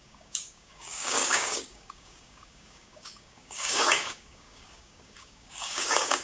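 Three juicy bites and slurps of fresh watermelon close to the microphone, each under a second, about two seconds apart.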